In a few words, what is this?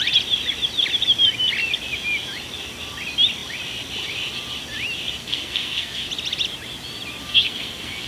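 birds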